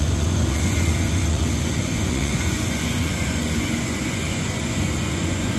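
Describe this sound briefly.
Steady engine-like rumble with a constant low hum from machinery running on a construction site.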